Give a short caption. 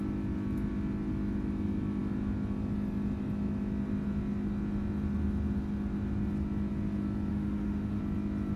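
Airbus A330 jet engines at takeoff thrust, heard from inside the cabin.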